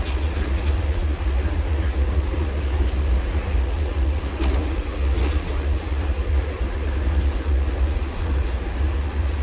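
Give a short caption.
Train running: a steady low rumble with faint, scattered clicks and rattles.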